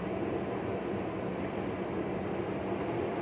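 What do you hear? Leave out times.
JCB backhoe loader's diesel engine running steadily while its backhoe arm digs, an unbroken drone with a steady hum.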